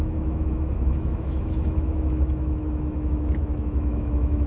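Steady low rumble of a pickup truck driving slowly on a snow-covered road, heard from inside the cab, with a steady hum running underneath.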